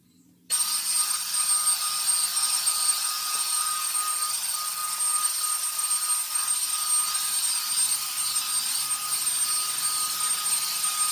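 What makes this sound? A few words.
vacuum cleaner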